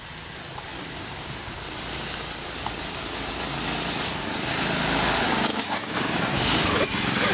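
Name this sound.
go-kart engine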